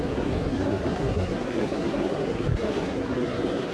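Steady rush of a fast, high-running mountain creek, its whitewater at spring-high flow, with a brief low thump about two-thirds of the way through.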